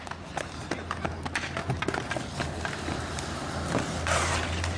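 Roller hockey play: inline skate wheels rolling on an asphalt court and many sharp clacks of hockey sticks on the pavement, with a longer scraping rush about four seconds in.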